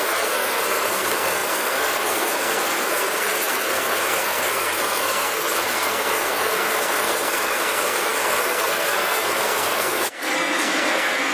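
Steady, loud running noise of a metalworking power tool in the workshop, working the metal for a truck brake cylinder. It drops out briefly about ten seconds in and carries on slightly changed.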